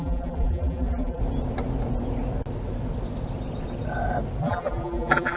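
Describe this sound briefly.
A few light clinks of a socket wrench working on drive-shaft bolts, over a low rumble.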